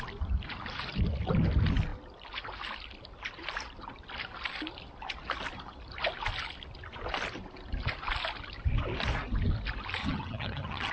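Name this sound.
kayak paddle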